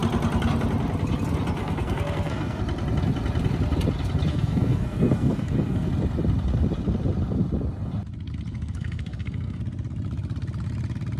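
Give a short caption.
Two-wheel walking tractor's single-cylinder diesel engine running as it hauls a loaded trailer, growing louder as it comes close.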